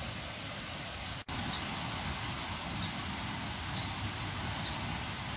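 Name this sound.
insects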